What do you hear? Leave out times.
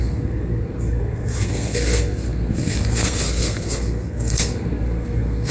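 Rustling and small sharp clicks of medical tape and gauze being handled over a bandaged knee, a scattered run of short sounds over a faint steady hum.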